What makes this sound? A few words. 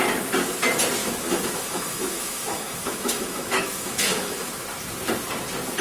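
goats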